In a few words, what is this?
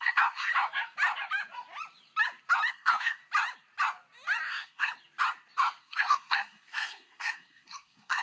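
dog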